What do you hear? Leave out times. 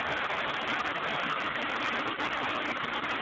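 A portable sawmill running: a loud, steady machine noise with an engine note underneath.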